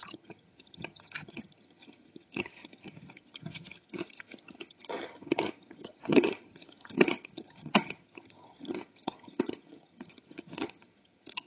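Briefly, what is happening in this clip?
Mouth sounds of a person eating a thick, wet white paste of chalk and clay from a spoon: irregular crunching and chewing with sharp clicks and smacks.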